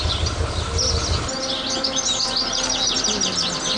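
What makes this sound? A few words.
birds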